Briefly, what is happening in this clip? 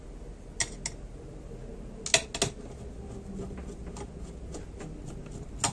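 Small clicks and taps of a screwdriver and handled metal as screws are undone from a laptop's cooling fan and heatsink assembly.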